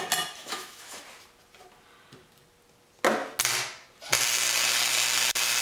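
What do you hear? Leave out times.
Steel parts clinking and knocking on a steel workbench.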